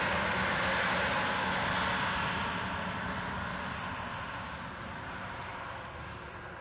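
Airbus A320neo jet engines (Pratt & Whitney geared turbofans) running at high power as the airliner rolls down the runway. A loud roar with a steady low hum, fading steadily from about one and a half seconds in as the jet moves away.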